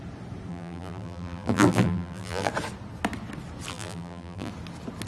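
Handling noises: a cluster of knocks and rustles about one and a half seconds in, followed by a few scattered light clicks and taps over a low steady background hum.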